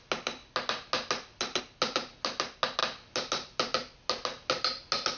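Light, quick hammer taps on steel mold parts, two or three a second and often in quick pairs or threes, each with a short metallic ring.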